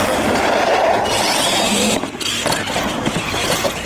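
Radio-controlled monster trucks racing flat out across concrete: motors, drivetrains and tyres running loudly. A sharp knock comes about two seconds in, after which the sound drops off, with a few lighter knocks.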